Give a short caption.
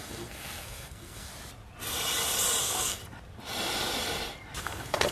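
Two long breaths blown through a metal blow pipe into a small wood stove's firebox to revive the fire, each a steady rushing hiss.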